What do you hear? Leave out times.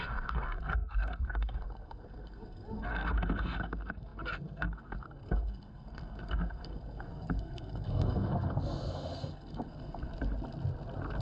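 Scuba diver breathing through a regulator underwater.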